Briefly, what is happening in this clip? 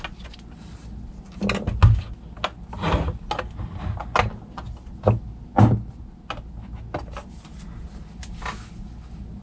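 Hard plastic clicks, knocks and short scrapes as the 3D-printed shell of an airsoft FPG is handled and fitted back together around its pistol. They come irregularly.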